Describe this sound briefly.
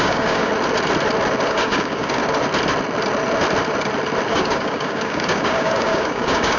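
Rail motorcar (speeder) running along the track, its engine and wheels making a loud, steady rapid rattle.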